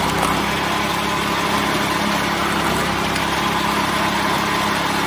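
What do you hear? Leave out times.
Small single-cylinder gasoline engine running steadily, spinning a homemade screw-cone log splitter through a belt and pulley with no log on the cone, so the engine is unloaded.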